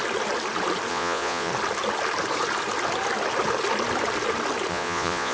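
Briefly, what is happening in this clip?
Shallow rocky stream running steadily over stones and spilling down a small cascade, an even rush of water with no breaks.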